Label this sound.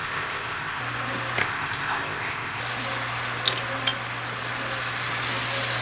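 frying food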